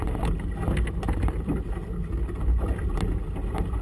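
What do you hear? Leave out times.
Steady low rumble of wind and water around a small boat on choppy water, with frequent small knocks and slaps throughout.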